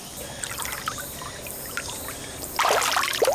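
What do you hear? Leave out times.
Pool water splashing and sloshing as a swimmer in inflatable armbands paddles along.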